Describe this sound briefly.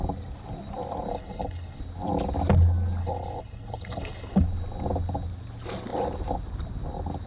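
Canoe paddle strokes.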